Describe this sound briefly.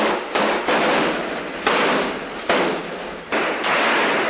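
Rifle fire at close range inside buildings.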